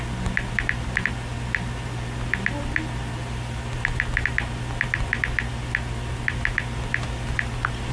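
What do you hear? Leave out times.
Smartphone keyboard clicks as a text message is typed: short, faint clicks in quick irregular runs, with pauses between them.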